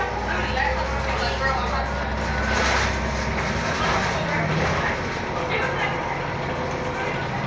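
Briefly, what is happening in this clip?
Cabin sound of an Orion VII hybrid-electric transit bus riding in traffic: a steady low drone from the drivetrain with a thin, steady whine over it. Indistinct passenger voices sound in the background.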